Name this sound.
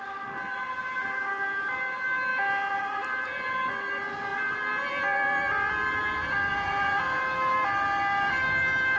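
siren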